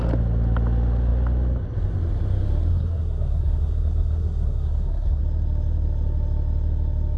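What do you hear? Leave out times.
Honda Gold Wing motorcycle riding on a rear car tire, heard from a camera mounted low beside the wheel: a loud, steady low rumble of engine and road noise.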